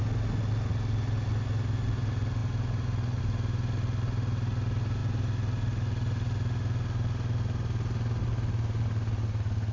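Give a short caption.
A vehicle engine running steadily and loud while driving along at a constant pace, a low even drone with no change in speed.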